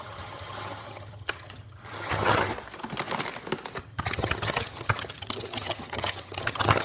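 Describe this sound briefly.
Packaging crinkling and rustling in irregular bursts, with small clicks and knocks of kitchen handling while coffee is being made.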